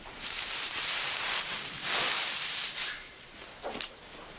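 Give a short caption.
Dry hay of a round bale rustling and crackling, brushed right against the microphone, in uneven swells.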